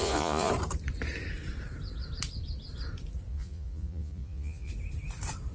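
A clear plastic humidity dome is lifted off a seed-starting tray, with a brief plastic rustle in the first second. Then comes quiet outdoor ambience, with a bird's rapid chirping trill about two seconds in and a short whistled call near the end.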